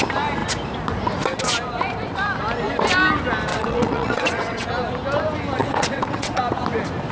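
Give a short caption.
Tennis racquets hitting balls and balls bouncing on an outdoor hard court during a baseline rally: sharp pops.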